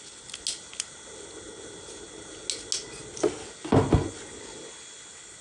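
A flashlight being handled over an open wooden drawer: a few light clicks, then knocks as it is set down on the drawer bottom a little after halfway, the loudest about four seconds in.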